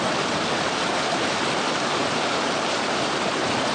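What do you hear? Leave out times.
Medium rain falling steadily in an alley, an even hiss. A few single sharp ticks stand out above it now and then.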